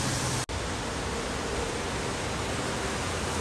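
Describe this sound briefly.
Steady hiss of heavy rain and tyres spraying along a wet freeway, with a low rumble of passing trucks and cars underneath. The noise breaks off for an instant a few times.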